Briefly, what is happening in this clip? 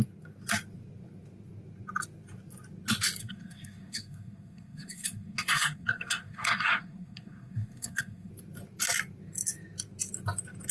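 Shards of an iPhone X's laser-treated rear glass being picked and scraped off with a metal tool: irregular sharp clicks, scrapes and small glassy clinks, some in quick clusters.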